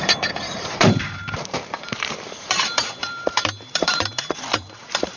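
A single loud light-mortar shot about half a second in, followed by a run of short sharp clicks and clinks.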